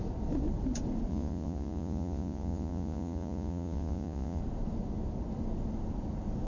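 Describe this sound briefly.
Car driving at highway speed: steady low rumble of tyres and engine.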